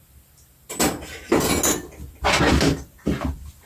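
A chainsaw being handled and set down on a wooden workbench: a few separate knocks and shuffles, starting about a second in.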